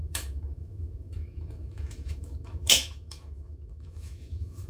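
A plastic cash envelope rustling and clicking against the metal rings of a six-ring binder as it is worked onto them, the punched holes slightly misaligned. There is a sharp click a little under half a second in and a louder sharp snap about three seconds in.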